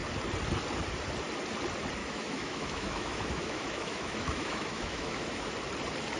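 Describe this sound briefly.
Shallow river water rushing and churning over a low concrete step, a steady noise throughout.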